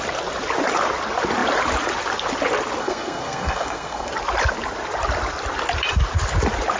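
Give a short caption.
Shallow river water running over stones and gravel: a steady rushing trickle.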